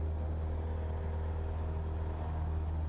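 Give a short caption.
Cessna 172's piston engine and propeller droning steadily at climb power, heard inside the cockpit just after takeoff.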